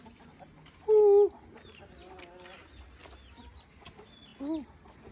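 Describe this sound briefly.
Chickens calling.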